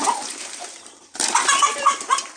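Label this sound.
chicken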